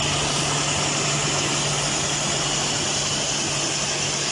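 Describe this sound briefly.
Steady hiss of a water jet from a spray gun blasting the finned evaporator coil of a wall-type air-conditioner indoor unit as it is washed.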